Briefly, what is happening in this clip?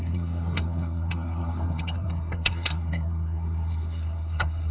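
A vehicle engine idling steadily, with a scattering of sharp light metal clicks and clinks from tools and hardware being handled.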